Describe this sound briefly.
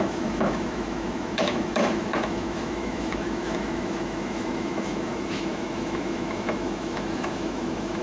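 Hands handling a freshly vacuum-formed plastic sheet on its wooden frame.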